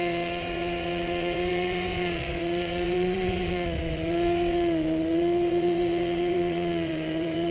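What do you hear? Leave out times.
Paramotor engine and propeller heard from below as a steady hum.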